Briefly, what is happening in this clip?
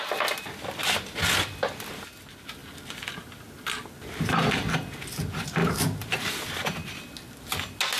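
Flat-blade screwdriver clicking and scraping against the rusty star-wheel adjuster of a drum-in-hat parking brake on a 2002 Chevy Silverado, metal on metal in irregular bursts with short pauses.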